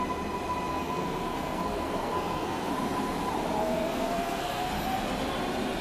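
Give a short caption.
MARTA rapid transit train pulling out and accelerating away, with wheel and rail rumble.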